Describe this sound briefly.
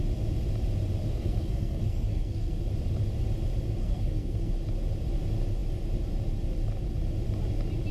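Boeing 777-200 cabin noise in flight: a steady low rumble of engines and airflow heard from inside the passenger cabin, unchanging throughout.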